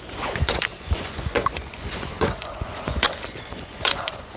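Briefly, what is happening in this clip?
Hatchet chopping branches off a wooden pole.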